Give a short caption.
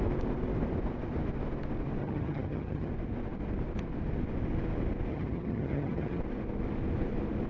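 Aprilia Tuono V4's V4 engine, breathing through an SC Project SC1-R carbon slip-on exhaust, running under way at a steady, moderate pace, its pitch drifting gently up and down with the throttle. Wind rushes over the microphone.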